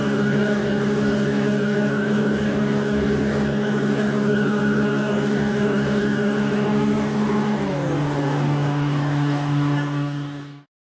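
New Holland tractor engine running steadily while mowing; about seven and a half seconds in its speed drops and it settles to a lower, steady note. The sound then fades and cuts off to silence near the end.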